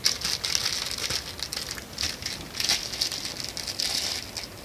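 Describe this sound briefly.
Yorkshire terrier puppy scrabbling and rustling about on a fleece dog bed and its plush toys.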